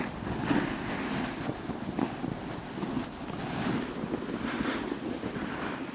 Snowboard Slide Loop Mono 02
Snowboard - Loop.
Other Snowboard loops:
Gear: Tascam DR-05.
field-recording, glide, gliding, ice, loop, slide, sliding, snow, snowboard, winter, winter-sport